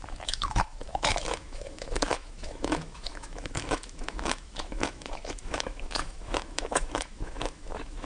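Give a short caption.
Crunching and chewing of pink-coated strawberries: many quick, irregular crackles as the hard coating is bitten and broken, with chewing throughout.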